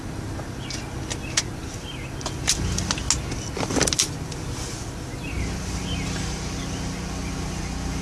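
Steady low hum while a car sits on a DC fast charger, with a handful of sharp clicks and taps in the middle, the loudest about three and a half seconds in. The hum steps up slightly about five and a half seconds in.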